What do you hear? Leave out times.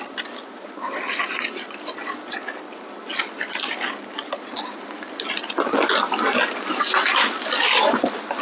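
Hands working an overgrown calathea triostar loose from its pot: faint, scattered crunching and rustling of soil, roots and leaves.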